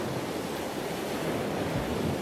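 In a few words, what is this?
ocean waves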